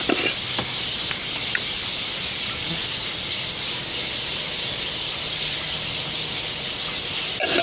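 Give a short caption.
Small birds chirping in a dense, continuous chorus. Scattered clicks and rattles come from a seasoning shaker being handled over a plate.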